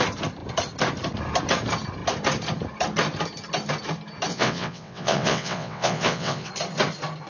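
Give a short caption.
Flywheel-driven mechanical power press running with a steady hum, its ram striking steel rod in repeated sharp metal blows as the rod is fed through the tooling, with clanks of loose rod against the machine.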